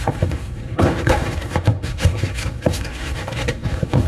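Cardstock cards and paper envelopes sliding and rubbing into a cardstock box, with light rustles and taps and one sharper tap about a second in.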